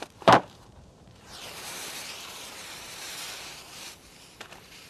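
A short, sharp strike about half a second in, then a steady hiss for over two seconds: a dynamite fuse being lit and sizzling.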